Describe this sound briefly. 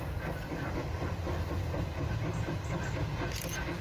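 Distant steam locomotive working a train.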